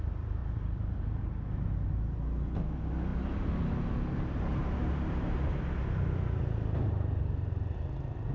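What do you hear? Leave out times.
Motor scooter engine running on the move.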